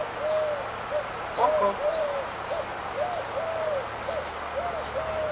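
A dove cooing, faint: a repeated phrase of three soft coos, the middle one longest, about every one and a half seconds. One brief, louder call with several pitches cuts in about one and a half seconds in.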